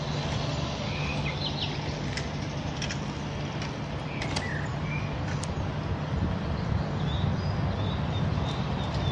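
Outdoor ambience: a steady low rumble, with short bird chirps now and then.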